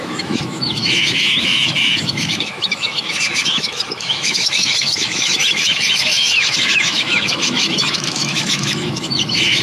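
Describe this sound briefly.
Small birds chirping and twittering.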